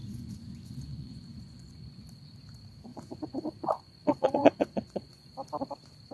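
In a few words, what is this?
chicken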